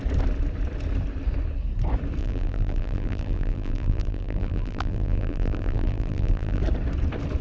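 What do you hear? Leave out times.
Mountain bike descending a loose, dusty dirt trail at speed: wind rushing over the camera microphone mixed with tyre noise and the rattle of the bike over the ground, with a few sharp clicks.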